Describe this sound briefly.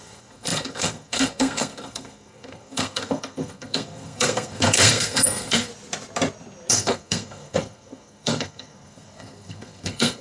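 Plastic clicks, knocks and rattles as the drum-and-toner cartridge assembly of a Brother DCP-L2540DW laser printer is slid back in and seated by hand.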